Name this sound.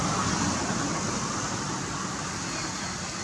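ambient noise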